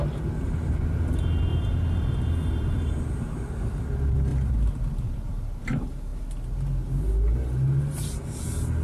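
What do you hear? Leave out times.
Car driving, heard from inside its cabin: a low engine and road rumble that swells and eases with speed, with a few sharp clicks.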